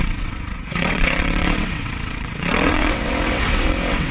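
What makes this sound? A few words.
motorcycle engine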